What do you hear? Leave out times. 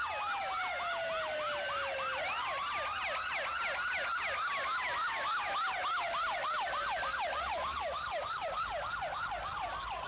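Several police vehicle sirens sounding at once, loud throughout.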